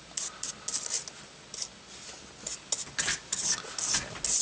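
Small applicator brush spreading contact cement over a strip of wood veneer: short brush strokes, sparse at first, then longer and louder from about three seconds in.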